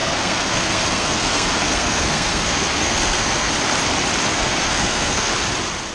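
Mountain creek rushing over boulders in a steady, loud rush of water. It fades out about five and a half seconds in, leaving a few light knocks.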